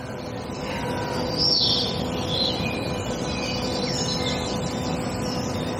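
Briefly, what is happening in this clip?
Early-morning birdsong over a steady background hiss, fading in from silence. Scattered short bird calls.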